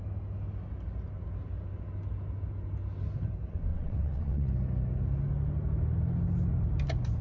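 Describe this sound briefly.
Mercedes-Benz GLS 400d's 3.0-litre inline-six diesel heard from inside the cabin.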